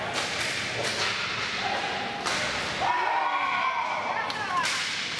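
Inline hockey play: repeated sharp cracks and knocks of sticks striking the puck, the floor and the boards. A drawn-out shout rises over it from about three to five seconds in.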